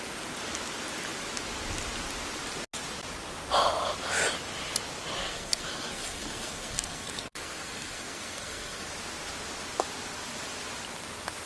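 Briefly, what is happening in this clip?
Steady outdoor hiss, cut by three brief dropouts to silence.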